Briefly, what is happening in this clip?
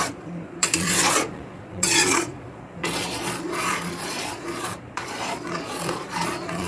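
Metal spatula scraping and stirring semolina in a kadai: repeated rasping strokes against the pan as the rava kesari is stirred continuously to stop lumps forming.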